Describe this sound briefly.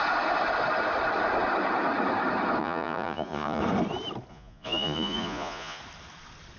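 Power drill turning an ice auger through lake ice: a steady grinding of the bit cutting ice, with the drill motor's whine.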